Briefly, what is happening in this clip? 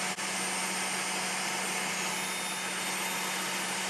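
DeWalt DWE7485 table saw running steadily, its blade teeth set just above the table taking a shallow cove cut as a pine block is slid slowly across it at an angle.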